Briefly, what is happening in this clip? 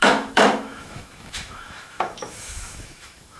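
Steel tooling knocking and clinking as a Morse-taper workpiece is handled and fitted into an MT3 extension in the lathe spindle.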